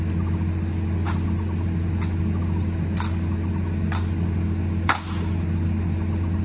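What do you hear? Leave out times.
A steady low mechanical hum runs throughout, with crisp clicks and slaps from an honor guard's rifle drill on top: hands striking M1 Garand rifles and rifle butts meeting the pavement.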